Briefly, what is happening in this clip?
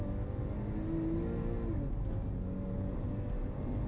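Porsche 911 (997) flat-six engine heard from inside the cabin at track speed, its pitch climbing under throttle and dropping away several times as the car goes round the circuit.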